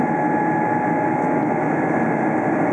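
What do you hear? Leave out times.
Cabin noise of a Boeing 777-300 in flight: the steady rush of the jet engines and airflow heard from a seat beside the wing, with a constant engine whine on top.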